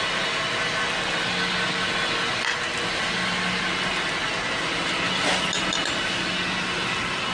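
Metal fork clinking against a ceramic plate as it cuts down through a stack of chaffles: one sharp clink about two and a half seconds in, then a quick run of small clinks around six seconds.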